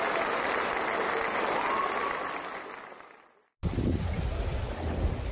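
Air-pump aerator bubbling and fizzing in the water of a fish live-well bag, an even crackling hiss that fades out about three seconds in. After a brief silence, wind rumbles on the microphone.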